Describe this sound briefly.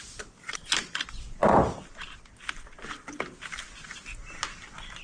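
Hand screwdriver working small screws out of the Honda Motocompacto's plastic headlight housing, with irregular light clicks and scrapes and a few louder knocks of hard plastic being handled.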